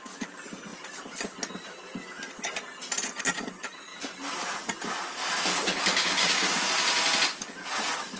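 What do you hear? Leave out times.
Cloth rubbing hard against a brass oil lamp as it is hand-polished.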